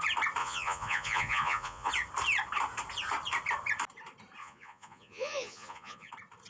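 A flock of domestic hens clucking rapidly and continuously, many short calls overlapping. The clucking cuts off abruptly about four seconds in, leaving a quieter stretch with one short call about five and a half seconds in.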